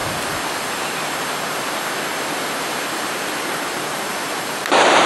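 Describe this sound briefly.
Steady rushing of water at a hydroelectric dam.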